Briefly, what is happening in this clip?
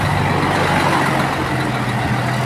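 Heavy diesel construction machinery (dump trucks and a bulldozer) running.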